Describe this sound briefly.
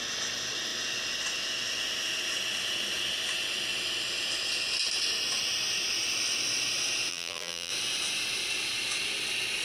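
Model railway locomotive running: a steady hiss with a faint whine slowly falling in pitch, broken by several sharp metallic clicks.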